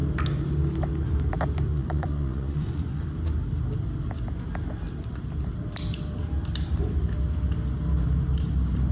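Baby macaque chewing and smacking on food: scattered small wet clicks and smacks, with one sharper click about six seconds in, over a steady low background rumble.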